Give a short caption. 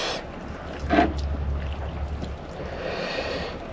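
A person blowing on hot noodles to cool them: about four breathy puffs.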